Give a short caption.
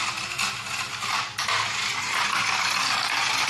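Small battery-powered RC stunt car driving on a hard tiled floor: its electric drive motors and plastic gearboxes whir steadily, with several sharp clattering clicks as the plastic wheels and body knock against the floor.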